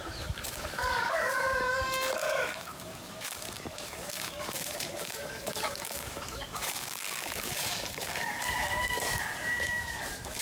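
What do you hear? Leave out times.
Chickens calling.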